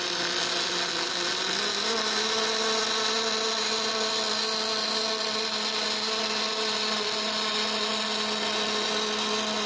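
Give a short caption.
Automatic pipe inner-wall cladding welder laying an overlay weld: a steady hiss from the welding arc over a machine hum.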